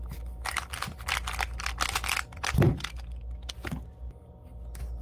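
A plastic 3x3 speed cube's layers being turned quickly by hand: a rapid run of clicks and clacks, then one louder thump near the middle, with a few scattered clicks after it.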